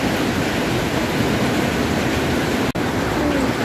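Steady, even hiss, broken by a momentary dropout just before three seconds in.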